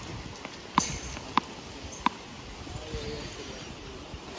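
A tennis ball bounced on a hard court a few times before a serve, light single knocks spaced well apart, then a sharp, much louder crack of the racket strings striking the ball on the serve near the end.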